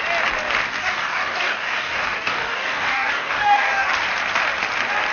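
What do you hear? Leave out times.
A large audience applauding, with many scattered voices mixed into the clapping.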